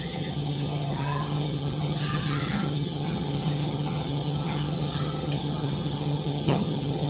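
Small clicks of a metal keychain ring being handled and fitted onto a plastic-wire keychain, the sharpest about six and a half seconds in, over a steady low hum.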